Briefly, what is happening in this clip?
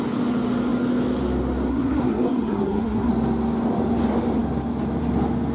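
Mercedes-Benz Actros heavy-haul tractor trucks pulling loaded lowbed trailers past at close range, diesel engines running over tyre and road noise.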